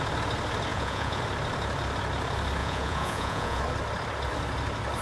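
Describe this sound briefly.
Heavy diesel truck engines idling in a steady low drone.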